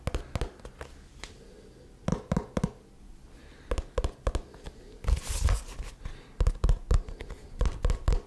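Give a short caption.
Fingers tapping quickly on a leather notebook.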